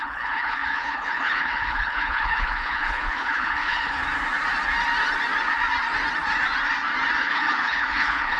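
A large skein of pink-footed geese flying over, a steady chorus of many overlapping calls.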